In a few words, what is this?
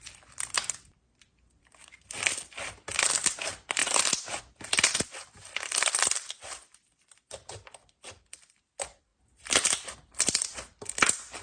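slime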